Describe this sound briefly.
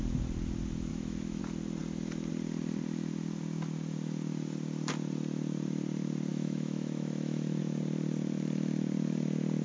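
A motor engine running steadily at a low idle, with a few short sharp clicks over the hum.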